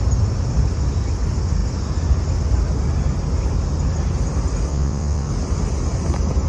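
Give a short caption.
Outdoor ambience.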